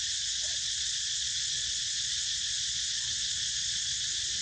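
Loud, steady chorus of insects droning without a break, with a few faint short chirping calls over it.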